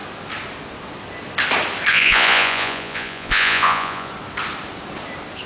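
Jump rope whipping round and slapping the floor mat in a few irregular strokes, the two loudest about a second apart in the middle.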